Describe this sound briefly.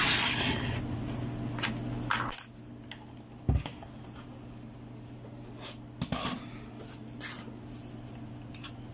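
Small plastic toy pieces handled, tapped and set down on a tabletop: many short clicks.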